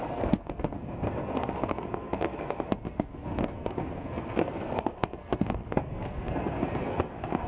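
Fireworks going off: aerial shells bursting in dense, rapid crackling and popping with many sharp bangs, and a thin whistle drawn out briefly near the start.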